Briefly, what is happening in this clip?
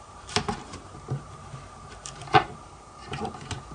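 Scattered small plastic clicks and taps as a flat flex cable is fitted into its connector on a Logitech Squeezebox Boom's circuit board.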